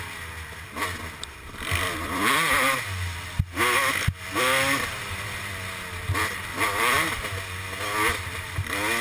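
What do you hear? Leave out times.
Kawasaki dirt bike engine on the throttle through a twisty trail, its pitch climbing and falling again and again with shifts and throttle changes, with a few brief sudden cuts. A steady rush of wind on the helmet-mounted microphone runs underneath.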